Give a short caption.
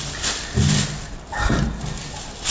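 Thin plastic carrier bag rustling and crinkling in repeated short bursts as clothes are handled and pulled out of it.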